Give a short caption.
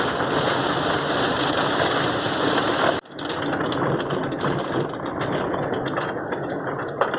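A car driving over an unpaved dirt road, heard from inside the cabin: a steady rush of tyre and road noise with small rattles and knocks.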